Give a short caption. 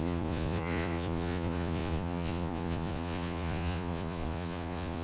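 Gloved hands working the brake caliper and turning its guide-pin bolt in by hand.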